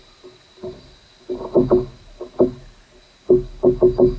Lithuania, Utena, woodpeckers morse
woodpecker morning on the top of pine-tree. recorded with contact microphone
19 October 2011, 16:15